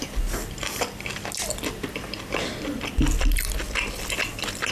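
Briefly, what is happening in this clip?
A person chewing food close to the microphone, with scattered sharp crunches and mouth clicks.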